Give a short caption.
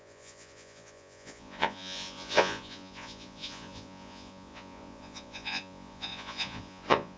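Chef's knife cutting food on a wooden cutting board.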